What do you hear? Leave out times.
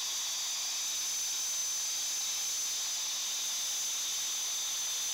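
An air ambulance helicopter's turbine engines and rotor running up on the ground before take-off.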